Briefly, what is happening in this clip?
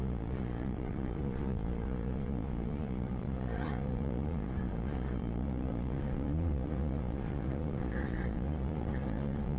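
Diesel railcar running along single track, heard from the driver's cab: a steady engine drone over rolling wheel-on-rail rumble. A few sharp knocks and clatters from the running gear.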